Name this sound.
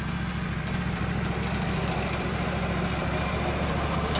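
sawmill engine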